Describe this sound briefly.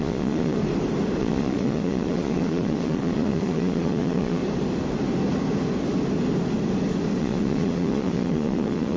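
Moscow Metro Oka-series subway train running at steady speed between stations, heard from inside the car: an even, unbroken low rumble of wheels and running gear.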